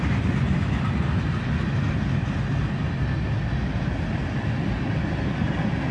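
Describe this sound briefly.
Freight cars of a CSX manifest train rolling steadily past at close range: a loud, continuous rumble of steel wheels on the rails.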